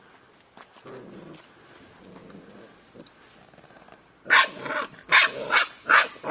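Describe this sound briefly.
Belgian Shepherd dogs barking at play.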